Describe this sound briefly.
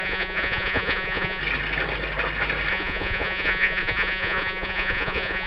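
Steady hiss over a constant low electrical hum, the self-noise of a security camera's built-in microphone, with faint small clicks now and then.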